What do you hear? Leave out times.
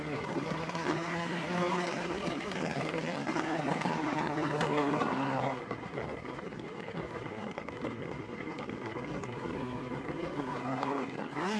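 Formula Ford racing car's engine heard from onboard at racing speed, its revs climbing and falling with gear changes.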